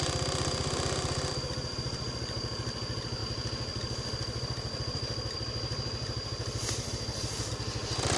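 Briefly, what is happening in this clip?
Engine of a road vehicle running on the move, with wind noise on the microphone.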